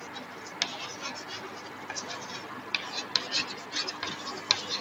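Chalk writing on a blackboard: faint scratches and taps, one about a second in, then more frequent from about three seconds in.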